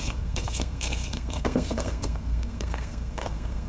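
Tarot cards being handled and dealt onto a cloth-covered table: a few short, papery flicks and slides at the start, then scattered soft clicks.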